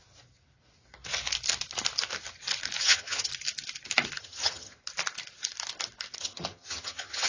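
Wrapper of a Panini Threads basketball card pack crinkling and tearing as it is opened by hand, starting about half a second in as a dense run of crackles.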